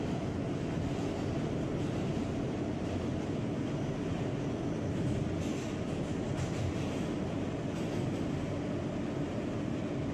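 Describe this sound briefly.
Cabin noise of an R160 subway car running at speed: a steady loud rumble of steel wheels on rail.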